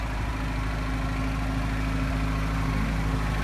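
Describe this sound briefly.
Carburetted four-cylinder VAZ-2105 engine, swapped into a VAZ-2101 Zhiguli, idling steadily with its air cleaner off.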